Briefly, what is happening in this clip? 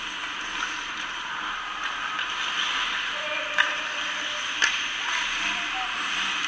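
Ice hockey game in an arena: skates scraping across the ice in a steady hiss.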